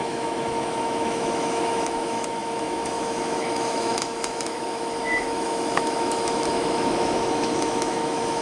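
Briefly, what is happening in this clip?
TIG welder running while filler is added to build up a weld: a steady electrical hum with the arc's hiss and crackle, and a few sharp clicks.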